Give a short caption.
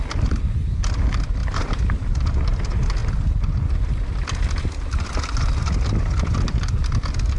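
Mountain bike being ridden along a trail: wind buffeting the microphone, with the tyres on the ground and the bike rattling in quick clicks and knocks.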